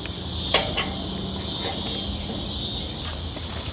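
Steady high chirring of insects, with a couple of light clicks a little under a second in as metal tongs set wood chunks onto the hot charcoal in a kettle grill.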